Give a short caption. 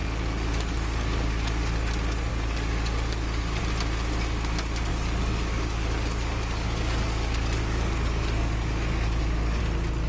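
Tractor-towed road vacuum sweeper working: a steady engine and suction-fan drone, with the hydraulic side brush scrubbing the road and grit ticking through the pickup.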